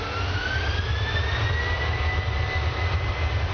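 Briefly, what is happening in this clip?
Boeing 737-800's twin CFM56-7B turbofans spooling up to takeoff thrust.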